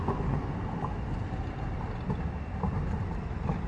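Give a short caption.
Solaris NGT10 low-floor tram rolling slowly past through a track junction, a steady running noise with scattered light clicks from the wheels over the rails.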